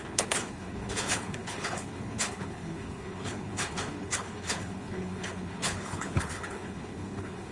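Irregular light clicks and crackles, with a dull thump about six seconds in, over a steady low hum.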